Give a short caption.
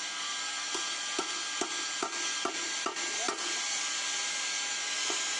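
Metal rod knocking against a metal permanent mould to free freshly cast aluminium-composite bars: a quick run of about seven sharp metallic knocks.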